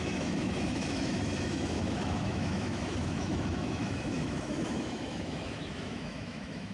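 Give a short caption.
Intermodal freight train's cars rolling past at speed: a steady rumble and clatter of steel wheels on the rails.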